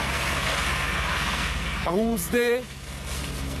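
BMW E36 sliding sideways on wet tarmac: its engine running under a steady hiss of tyres spinning through standing water. Two short shouts ring out, about two seconds in and again near the end.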